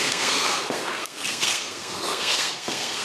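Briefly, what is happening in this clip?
Utility knife slicing through the paper backing of a snapped plasterboard sheet along the fold, separating the broken-off strip.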